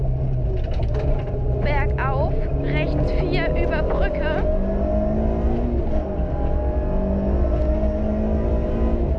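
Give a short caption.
Suzuki Swift Sport rally car's 1.6-litre four-cylinder engine at full stage pace, heard from inside the cabin: the engine note climbs as it revs out through the gears and drops each time the driver shifts or lifts for a corner, over and over.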